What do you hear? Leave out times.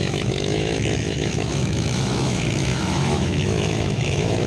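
Several Kawasaki KLX dirt bikes, four-stroke singles, racing past on a motocross track. Their engines run hard without a break, revving up and down through the whole stretch.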